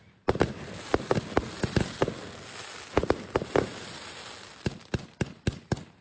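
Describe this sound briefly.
Consumer aerial fireworks going off, a string of sharp bangs as shots launch and burst.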